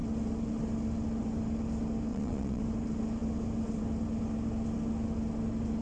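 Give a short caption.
Scania OmniCity diesel city bus idling at a standstill, heard from inside the passenger saloon, with its engine cooling fan running and giving a loud, steady hum over the low engine rumble.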